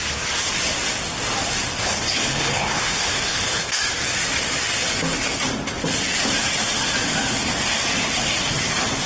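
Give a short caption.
Plastic cling film rustling and crinkling as a slab of soft butter dough is handled and peeled from it.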